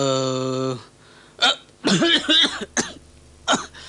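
A person's voice: a drawn-out, steady-pitched "aah" lasting about a second, then coughing and short strained vocal sounds.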